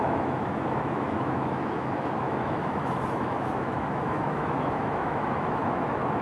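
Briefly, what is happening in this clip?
Steady, unchanging noise with a faint low hum underneath, like a running engine or traffic.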